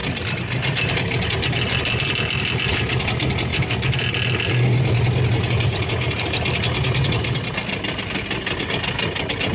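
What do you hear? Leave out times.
Fishing boat's engine idling with a steady low hum.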